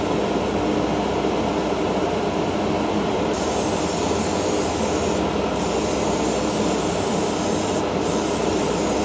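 Gravity-feed airbrush spraying heavily water-thinned rust paint: a hiss that starts about a third of the way in, pauses briefly twice and stops near the end. Under it runs a steady mechanical hum.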